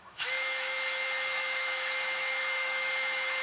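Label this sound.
drill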